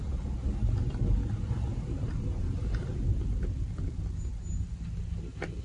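Low, steady rumble inside a car cabin, with a few faint clicks and one sharper click near the end.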